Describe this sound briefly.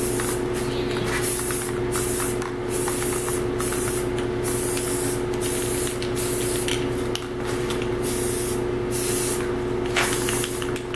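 Aerosol spray-paint can hissing in many short bursts as a first coat is sprayed onto a rifle.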